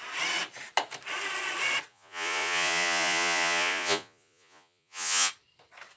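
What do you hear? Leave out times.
Makita cordless drill-driver driving a wood screw into a wooden workbench leg: a few short bursts of the motor.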